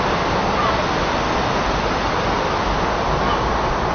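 Steady outdoor city-riverside ambience: an even wash of noise with a low rumble underneath and a couple of faint short chirps.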